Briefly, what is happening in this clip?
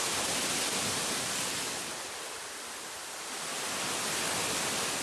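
Mediterranean surf breaking on a pebble beach.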